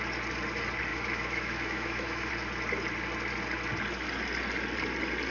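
Avanti top-load washing machine filling: water pouring steadily into the sudsy tub, with a steady low hum beneath.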